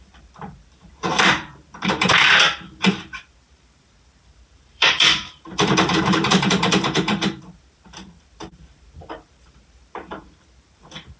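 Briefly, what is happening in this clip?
Plastic Lego bricks and parts clicking and clattering as they are handled by hand.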